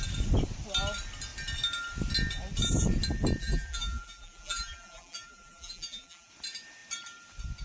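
Wind chimes ringing faintly with several high notes, under a low rumble that fades out about halfway through.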